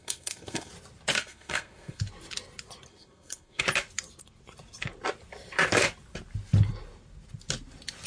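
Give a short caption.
Irregular metallic clicks and light knocks from a Springfield Armory 1911 pistol and its small parts being handled and fitted by hand.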